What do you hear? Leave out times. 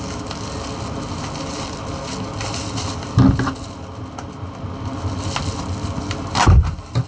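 Packaging being handled close to the microphone: continuous crinkling and crackling.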